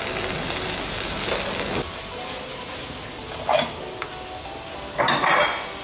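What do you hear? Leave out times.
Meat sizzling on an electric tabletop grill plate. A steady hiss comes first.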